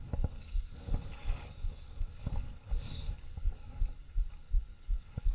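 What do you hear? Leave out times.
Skis hissing and scraping over packed snow through a run of turns, with short scrapes and clicks and surges of hiss. Wind rumbles low on the microphone throughout.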